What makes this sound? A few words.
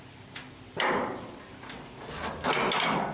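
wheel lift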